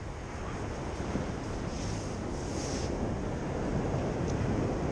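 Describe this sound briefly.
Surf washing on the beach with wind on the microphone, a steady rush that slowly grows louder.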